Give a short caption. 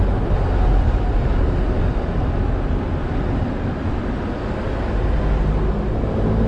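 A car being driven on a road: a steady low rumble of road and tyre noise, with the engine note climbing, dropping back and climbing again.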